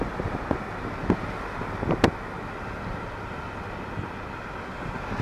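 Car driving along a street with a window open: steady road and wind noise, with a few short knocks and bumps in the first couple of seconds, the sharpest a little over two seconds in.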